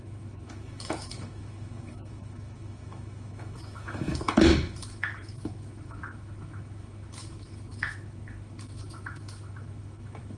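Short bursts of jingling from the red ball toy hanging inside a sisal cat tower as a Savannah cat bats at it, with one loud thump about four seconds in as the cat lands on the wooden floor.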